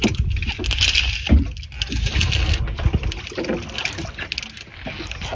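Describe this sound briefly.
Water lapping and splashing against the side of a small boat, with irregular knocks and a low, uneven rumble.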